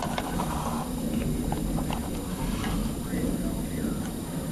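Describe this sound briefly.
A few light clicks and small rattles of hook-type test clips and leads being handled on a power transistor's pins.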